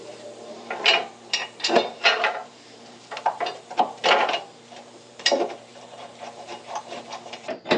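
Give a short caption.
Tools clinking and knocking on metal suspension bolts under a car, a long series of sharp irregular clicks.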